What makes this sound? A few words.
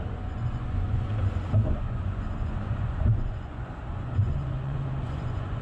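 car engine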